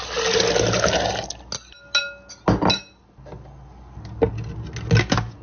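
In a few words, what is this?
blender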